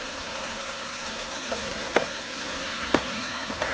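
A steady low background hum with a few sharp, separate clicks: one a little over one and a half seconds in, one about a second later, and two more near the end.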